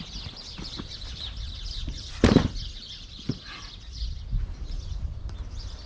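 A heavy wooden beam dropped onto dry dirt lands with one loud thud about two and a half seconds in, with a few lighter knocks and scuffs around it. Small birds chirp constantly in the background.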